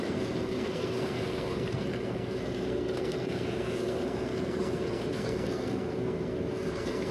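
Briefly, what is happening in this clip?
Sportfishing boat under way: its engines drone at a constant pitch over a steady rushing noise.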